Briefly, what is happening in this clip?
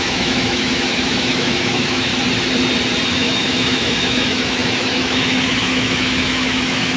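3-axis CNC router running: a loud, steady machine whir, with a few faint tones that come and go.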